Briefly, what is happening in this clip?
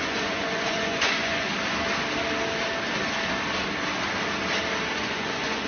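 Fully automatic horizontal hydraulic cardboard baler running.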